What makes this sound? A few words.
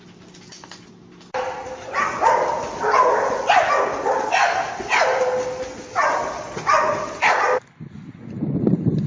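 dog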